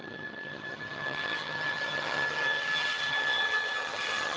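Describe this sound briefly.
Airbus A319-132's twin IAE V2500 turbofan engines at take-off power during the take-off roll.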